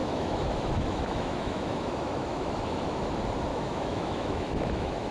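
Steady rush of a fast, swollen creek running past the bank, with a couple of faint knocks.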